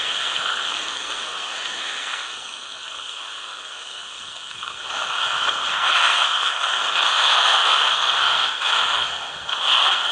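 Skis sliding and scraping over packed snow, a steady hiss that swells louder from about halfway through and again briefly near the end.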